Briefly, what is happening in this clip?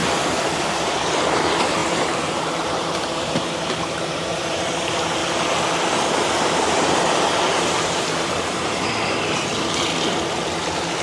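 Sea waves washing against rocks.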